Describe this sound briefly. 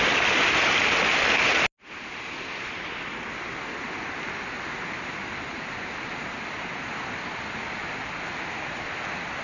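Steady rush of river water.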